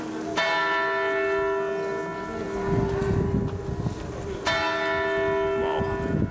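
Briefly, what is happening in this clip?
The Zytglogge clock tower's hour bell struck by the hammer of its gilded figure, tolling the hour.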